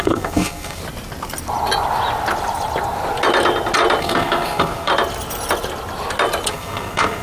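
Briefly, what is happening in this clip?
Scattered metallic clanks and knocks from an aluminium ladder being climbed with a small wind-turbine rotor in hand, over a steady rush of wind on the microphone.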